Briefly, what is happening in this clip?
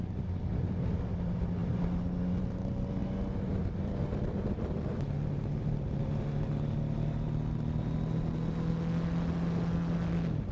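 Yamaha N-Max 125 scooter's single-cylinder engine running at a steady cruise, its hum shifting slightly up and down in pitch, with wind rushing over the microphone.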